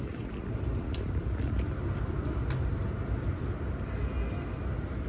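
Street traffic at a busy city intersection: a steady low rumble of engines and tyres, with a few faint clicks.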